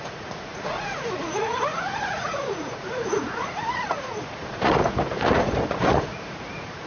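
Three loud knocks about half a second apart, about halfway through, as a wooden stool is handled and set down. Before them, a run of rising and falling squeaks.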